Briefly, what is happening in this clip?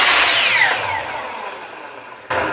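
Electric miter saw running as its blade cuts through a small piece of pine.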